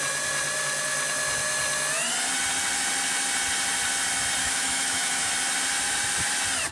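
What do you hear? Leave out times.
Cordless drill spinning a hole saw through a plastic bumper cover, started and stopped in several short runs, each spinning up with a rising whine before holding steady.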